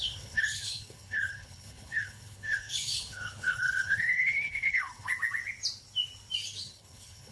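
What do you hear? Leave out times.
White-rumped shama (murai batu) singing: varied clear whistled phrases, some notes gliding up and down, mixed with quick runs of sharp high notes, in phrases with short pauses between them.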